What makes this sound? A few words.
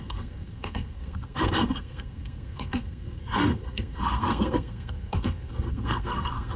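computer mouse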